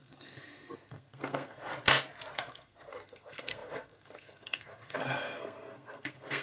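Handling noise from a plastic microphone housing being pried apart by hand: scattered clicks and knocks, the sharpest about one and a half seconds in, with a short rustling hiss a little past the middle.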